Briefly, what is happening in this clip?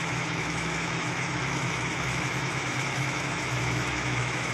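A steady low motor hum with an even hiss over it, while chicken and bitter melon simmer in a wok.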